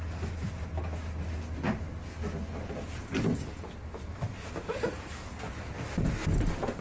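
Handling thumps of a cardboard mystery box being fetched and set down on a table: a few light knocks, then a loud low double thump near the end as the box lands.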